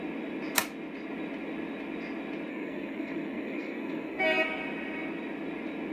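Model diesel locomotive's onboard sound system playing a steady diesel idle rumble, with one short multi-tone horn toot about four seconds in. A single sharp click comes about half a second in.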